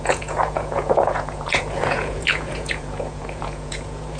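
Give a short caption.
A person chewing and biting food close to the microphone, mukbang-style: faint, irregular clicks and crunches of eating.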